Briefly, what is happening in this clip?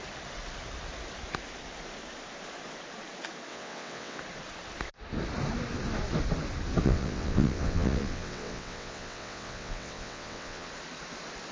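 River water rushing steadily.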